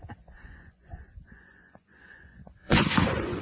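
A single shot from a Model 1895 Chilean Mauser bolt-action rifle in 7mm Mauser, about two and a half seconds in: one sharp crack followed by an echo that dies away over about a second.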